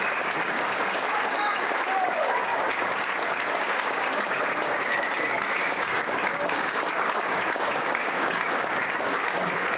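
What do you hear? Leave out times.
A large audience applauding steadily.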